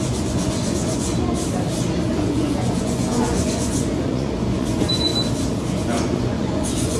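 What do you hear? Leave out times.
Soft scratchy rubbing and a few brief rustles from nitrile-gloved hands working a fine nail-art brush over a client's nail, over a steady low hum.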